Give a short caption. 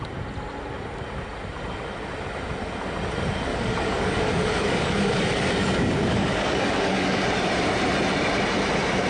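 Double-headed GBRf Class 66 diesel freight train passing close by with loaded bogie sand hopper wagons.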